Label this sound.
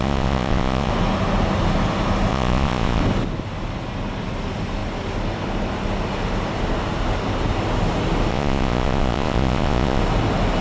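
diesel engine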